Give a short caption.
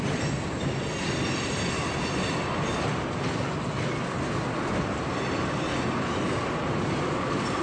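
Freight train tank cars rolling past close by: a steady rumble and clatter of steel wheels over the rails, with a faint steady wheel squeal running through it.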